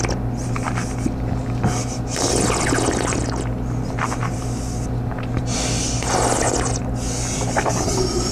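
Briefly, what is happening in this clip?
A taster sipping red wine, drawing air through it in a few hissy slurps and swishing it around the mouth, with liquid sounds that fit spitting into a stainless-steel spit cup.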